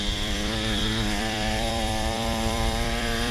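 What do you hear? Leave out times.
Small engine of a cheap $200 pit bike running at high, steady revs, its pitch wavering slightly before settling.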